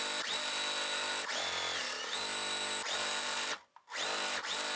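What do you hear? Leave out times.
Juki TL-2200QVP Mini sewing machine stitching quilt block pieces together, its motor running in short runs with brief pauses between them as the fabric is guided.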